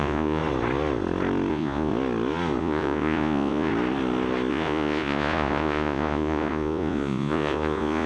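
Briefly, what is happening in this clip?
Yamaha motocross bike engine being ridden hard, heard close from an onboard camera, its pitch rising and falling again and again as the throttle is worked and gears are changed.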